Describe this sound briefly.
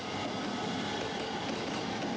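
JR East 701 series 5000-series electric train passing at low speed, its wheels clicking over the rail joints.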